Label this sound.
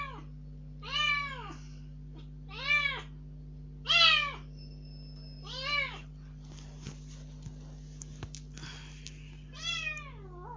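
kitten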